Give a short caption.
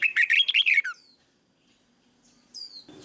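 Red-whiskered bulbul singing.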